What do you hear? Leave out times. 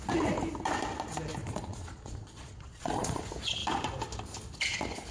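Frontenis rally.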